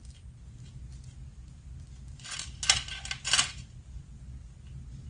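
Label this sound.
paint marker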